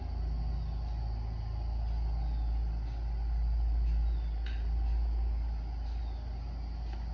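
Electric pedestal fan running: a steady low hum and rumble, with a faint click about four and a half seconds in.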